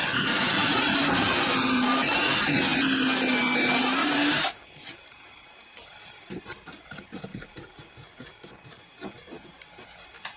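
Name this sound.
cordless drill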